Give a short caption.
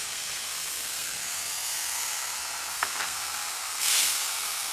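Steam tank locomotive standing with steam hissing steadily.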